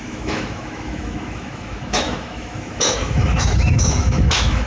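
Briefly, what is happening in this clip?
Golf club heads striking balls at a driving range: several sharp clicks.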